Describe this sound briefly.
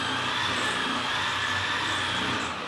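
Electric drill spinning a hole saw pressed against a metal fuel tank, with a steady high whine. The saw only makes noise and does not cut.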